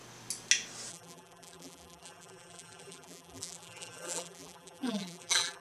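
Eating sounds from a bowl of noodle soup: a couple of light clicks of chopsticks and a fork, then noodles slurped off a fork about four seconds in. Two short vocal sounds follow just after.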